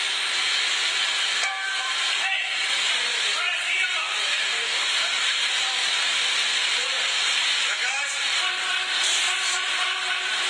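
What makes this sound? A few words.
hiss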